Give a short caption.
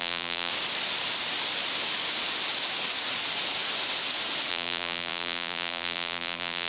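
Waterfall.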